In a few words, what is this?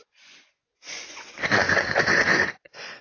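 ringback tone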